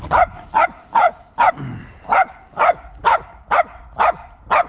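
A dog barking over and over, short sharp barks at about two a second, with a brief pause about two seconds in.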